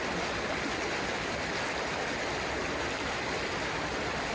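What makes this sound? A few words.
water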